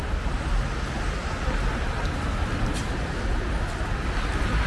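City street ambience: a steady low rumble of passing traffic.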